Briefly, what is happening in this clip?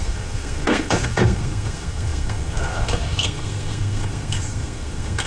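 Plastic ignition coil packs and their wiring connectors being handled and seated on a V6 engine's front bank: a handful of short, sharp plastic clicks and knocks, scattered and irregular.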